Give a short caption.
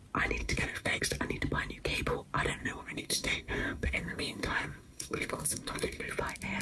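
Soft whispered talking, close to the microphone, throughout. Many sharp little clicks from long fingernails tapping run through it.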